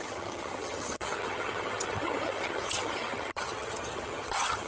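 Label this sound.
knife chopping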